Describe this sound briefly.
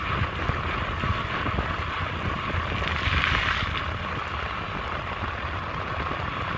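Steady rushing of wind on the microphone and tyres rolling on asphalt while riding along a paved road, with a few brief swells.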